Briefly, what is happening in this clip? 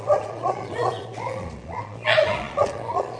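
Dogs barking and yipping, a run of short, repeated calls.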